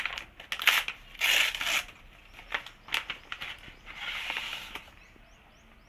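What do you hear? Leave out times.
Brown paper mailer bag crinkling and rustling as it is handled and pulled open, with sharp crackles throughout.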